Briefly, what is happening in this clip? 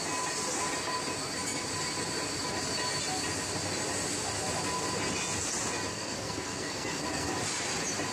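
Thread-cutting machine on a lathe bed running steadily, a dense metallic clatter with a thin steady whine and squeal-like tones.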